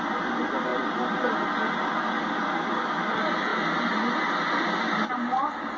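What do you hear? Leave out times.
Loud, even rush of fast-flowing floodwater, from a torrent of muddy water running down a street.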